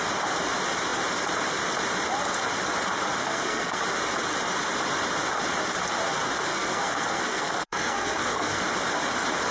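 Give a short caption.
Steady rain falling, a dense even hiss.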